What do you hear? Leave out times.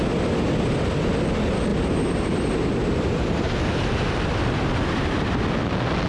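Wind rushing over a helmet camera's microphone in wingsuit flight, loud and steady.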